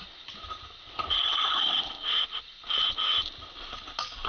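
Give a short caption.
Video camera's zoom lens motor whirring in three short spurts as the lens zooms in.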